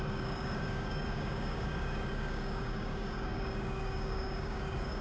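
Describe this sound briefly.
MD500 helicopter's turbine engine and rotor heard from inside the cockpit during an approach and landing on a boat's deck: a loud, steady running noise with a constant high whine over it.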